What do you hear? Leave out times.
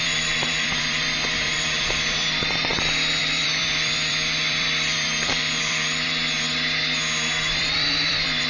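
10-inch FPV quadcopter's electric motors and propellers whining in flight, their pitch wavering up and down with throttle, over a steady lower hum.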